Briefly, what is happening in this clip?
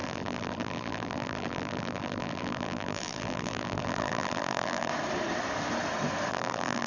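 Road and engine noise of passing vehicles, including a heavy truck.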